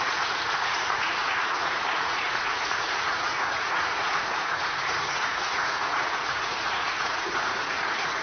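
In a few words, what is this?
audience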